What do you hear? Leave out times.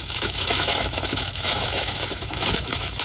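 Plastic shrink wrap being torn and peeled off a Blu-ray case: continuous crinkling and crackling, with a few sharp snaps.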